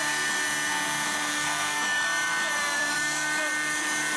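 A radio-controlled model helicopter with a small glow-fuel (nitro) engine flying overhead, giving a steady high-pitched whine that wavers slightly in pitch.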